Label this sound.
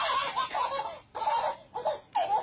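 baby laughter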